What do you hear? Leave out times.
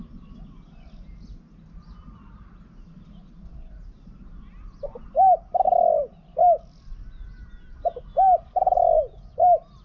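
Caged decoy spotted dove cooing.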